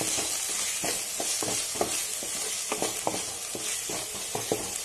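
Wooden spatula stirring and scraping onion-garlic masala paste around a pan, in irregular strokes, over a steady sizzle of the paste frying in hot oil.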